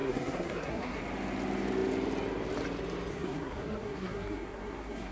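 Low steady hum of an idling car engine, heard inside the car's cabin.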